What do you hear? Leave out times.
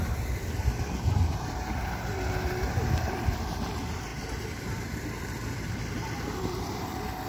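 Pool cascade spout pouring a sheet of water into a swimming pool: a steady splashing rush that grows louder as it comes closer.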